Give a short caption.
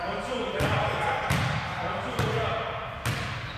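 A basketball bouncing repeatedly on a hardwood gym floor during play, with sneakers squeaking and players' voices calling out, all echoing in a large gym.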